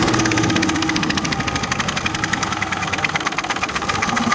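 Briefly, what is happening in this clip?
Single-cylinder Briggs & Stratton lawn mower engine running steadily after ten months of sitting, with a moldy carburetor and stale gas.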